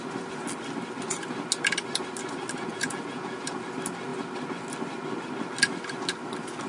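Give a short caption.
Light, irregular metallic clicks and clinks as small metal engine parts are handled and fitted at the front camshaft end of an engine, over a steady low hum.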